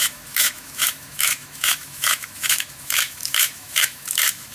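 Hand-twisted pepper mill grinding black pepper, a steady run of short gritty crunches about two and a half a second as the mill is turned back and forth.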